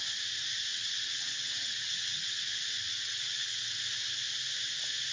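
A steady, dense chorus of forest insects: an unbroken high-pitched buzzing drone that never changes in level.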